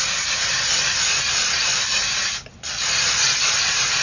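Cape aerosol hairspray being sprayed onto hair in long hissing bursts, with a short break a little before three seconds in before the spraying resumes.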